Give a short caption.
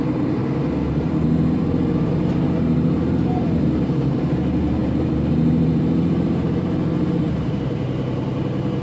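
Mercedes OM457 hLA six-cylinder diesel of a Setra S417 UL bus heard from inside the passenger cabin, pulling under load with the revs climbing and stepping down as the automatic gearbox changes gear.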